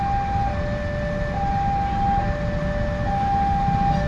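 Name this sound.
crossing alarm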